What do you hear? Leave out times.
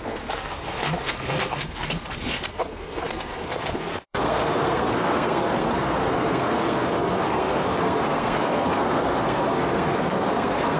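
Children splashing in a shallow river, with many sharp splashes.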